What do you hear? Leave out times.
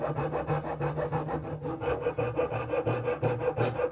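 Japanese dozuki pull saw (Gyokucho Razorsaw, 240 mm) cutting a dovetail in a hardwood board on the pull stroke: a long, even run of quick rasping saw strokes that stops as the cut finishes. It is a smooth, controlled cut.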